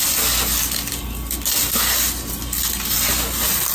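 Panko breadcrumbs rustling and crunching as a gloved hand presses and turns a chicken cutlet in them in a foil pan, an irregular scratchy rustle.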